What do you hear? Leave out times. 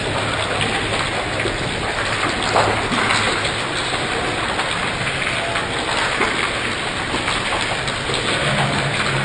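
Steady rain falling on forest leaves, an even hiss with a couple of louder single drops.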